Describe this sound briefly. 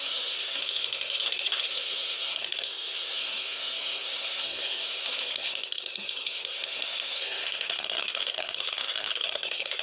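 Magenta Bat5 heterodyne bat detector output.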